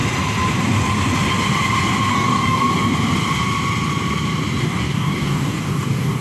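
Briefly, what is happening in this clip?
Passenger train running past on the track: a steady rumble with high whining tones held above it.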